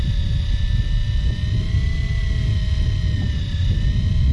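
A fishing boat's engine running steadily, a constant whine that wavers slightly in pitch over a heavy low rumble.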